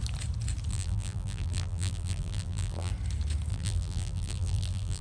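Dry, brittle bonsai roots and soil crackling and scratching as a small metal root tool picks and scrapes through the root ball of a dead tree, in many short irregular clicks over a steady low rumble.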